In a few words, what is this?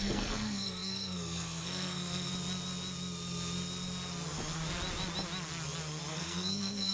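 quadcopter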